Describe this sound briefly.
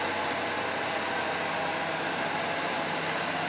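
Fiat-Hitachi D180 crawler bulldozer's diesel engine running steadily as it works through mud.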